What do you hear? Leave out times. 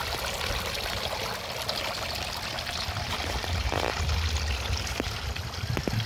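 Three-tier garden water fountain running.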